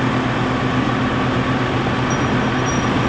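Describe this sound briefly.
Truck-mounted container washing machinery running steadily.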